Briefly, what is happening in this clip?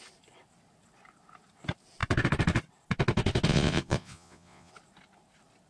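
Hammer driving nails into 1x4 wood boards, in several bursts of quick, sharp strikes with short pauses between.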